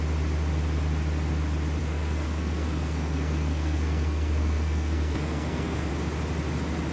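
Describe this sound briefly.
Steady low diesel drone from a stopped passenger train's engines idling.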